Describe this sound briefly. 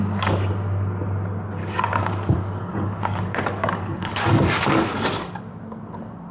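Picture-book page being turned by hand: a few light paper rustles and taps.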